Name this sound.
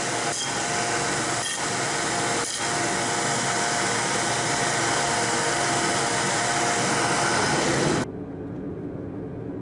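belt grinder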